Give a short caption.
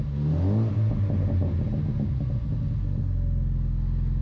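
Ford Bronco's 2.3-litre EcoBoost turbocharged four-cylinder idling steadily through its exhaust and being revved in place.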